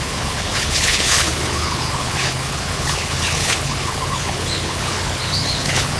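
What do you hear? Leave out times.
A hoe chopping into soil and rotten wood at the base of a fallen log: several sharp strikes spaced irregularly over steady outdoor background noise.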